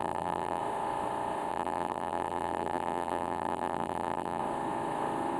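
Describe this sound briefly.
A steady mechanical drone, like a running pump or motor, with a strong even hum.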